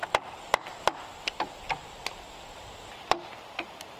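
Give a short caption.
Wooden mallet striking a chisel cutting into a squared timber.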